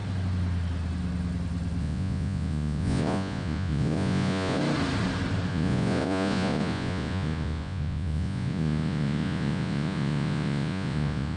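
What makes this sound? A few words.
truck exhaust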